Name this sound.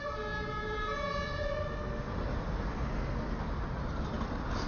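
siren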